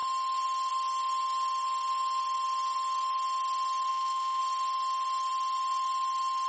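NOAA Weather Radio warning alarm tone: a single loud, steady tone at about 1050 Hz over faint radio hiss. It is the signal that a warning broadcast follows.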